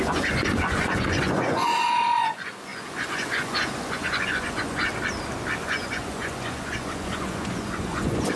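Ducks quacking and gabbling in a dense chorus for about two seconds, then a goose gives a loud, drawn-out honk. A quieter stretch with faint high chirps follows, and a second goose honk comes near the end.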